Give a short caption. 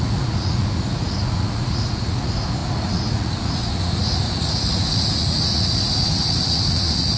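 Chorus of cicadas calling in the background.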